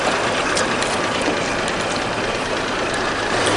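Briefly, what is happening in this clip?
Boat engine idling steadily under a constant hiss of wind and water, with a few faint clicks.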